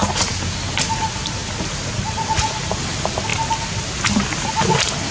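Outdoor ambience: a bird repeats a short trill at one steady pitch about once a second, with scattered sharp clicks.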